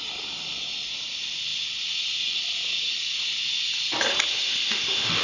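A steady hiss with no clear source, slowly growing louder. About four and a half seconds in comes a short scuffle as the dog rolls off its back onto the wooden floor.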